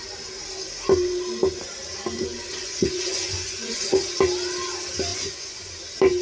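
A spatula stirring sliced onions in oil in a metal pan, clanking against the pan several times at irregular intervals, each knock leaving a short metallic ring, over a soft sizzle of the heating oil.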